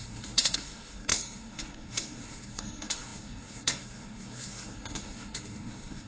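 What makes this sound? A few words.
tape measure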